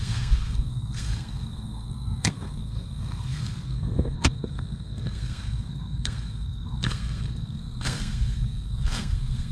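A long-handled digging tool chopping into dry garden soil: sharp strikes every second or two, each with a scraping swish of dirt and grass. A steady high-pitched insect drone runs underneath.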